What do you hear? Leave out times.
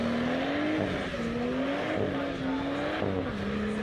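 Ford Falcon doing a burnout: the engine held at high revs, its pitch surging up and down several times.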